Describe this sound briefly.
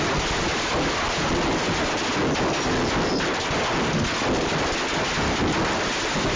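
Fireworks going off in a continuous, dense barrage of crackling bangs.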